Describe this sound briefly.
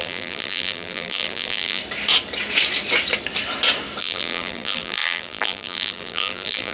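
Scissors snipping the thin plastic of a 2-liter soda bottle, trimming its opening: many short, sharp snips at an uneven pace.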